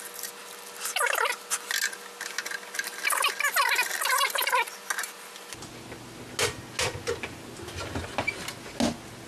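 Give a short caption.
Screwdriver and hands working on the metal case of an Agilent E3646A bench power supply: scattered clicks and taps of screws and panel parts, with a few short metal-on-metal scrapes as a case panel is slid off.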